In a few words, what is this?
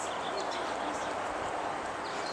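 bird chirping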